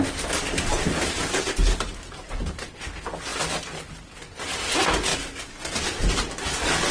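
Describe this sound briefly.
Bubble wrap crinkling and rustling as a large bubble-wrapped parcel is carried and handled.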